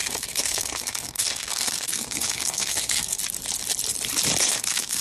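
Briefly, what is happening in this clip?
Clear plastic wrapper crinkling and tearing as a foam squishy toy is pulled out of it by hand.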